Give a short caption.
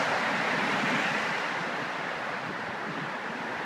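Wind rushing over the microphone over the noise of traffic on the bridge roadway.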